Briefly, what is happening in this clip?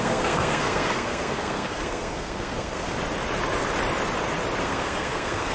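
Gentle surf.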